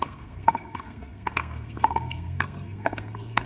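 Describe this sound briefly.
Pickleball paddles striking the hard plastic ball back and forth in a long rally.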